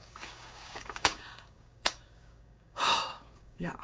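A paper shopping bag rustling as a hand rummages inside it, with two sharp clicks of plastic bottles knocking together. About three seconds in comes a loud, breathy gasp.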